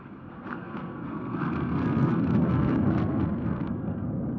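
Fighter jet passing low overhead: its engine noise swells to a peak about halfway through, crackling at its loudest, then eases off as it moves away.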